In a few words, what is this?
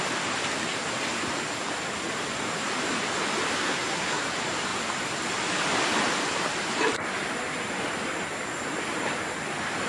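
surf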